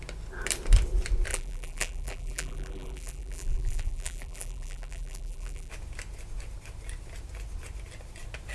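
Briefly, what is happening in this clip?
Screwdriver turning a Phillips screw out of the bottom of a steel padlock body.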